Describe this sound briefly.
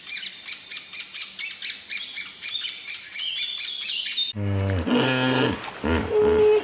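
Woodpecker calls: two bursts of a fast, high rattling call.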